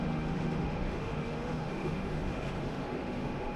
Corniglia, in front of restaurant Cecio - transporting contaprtion
recording of a simple transporting vehicle moving on a single rail. basically a motor that tows two carts. such contraptions are used commonly in this area by vineyard workers and construction workers to transport tools, materials and grapes up and down the hill. you can see it when you switch to street view. around 1:00-2:15 I recorded the resonating cover of the transporter. although the machine was already quite away the metal box was ringing, induced by the throbbing rail. later an excited american guy talking about the device, giving a thorough explanation how this machine works to his wife.
La Spezia, Italy